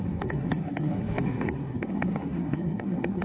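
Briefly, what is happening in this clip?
Cabin noise of a Boeing 777-300ER landing: a steady low rumble.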